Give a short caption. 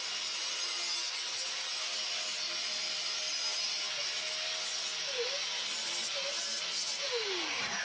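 Corded angle grinder grinding rust off a steel bus-tailgate frame: a harsh scraping grind over the motor's steady whine, which dips each time the tool is pressed into the metal.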